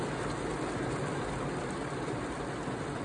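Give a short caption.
Heavy rain falling on a car's roof and windshield, heard from inside the car as a steady hiss.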